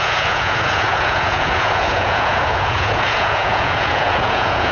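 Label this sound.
jet engine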